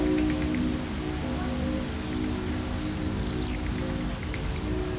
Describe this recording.
distant churchbells, a barrier tape around a small area rattles in the wind. (tech: SD702 2xNT1a)